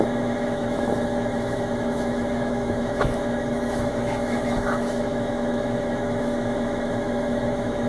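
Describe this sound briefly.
Steady electrical hum, one unchanging buzzy tone, with a few faint soft taps.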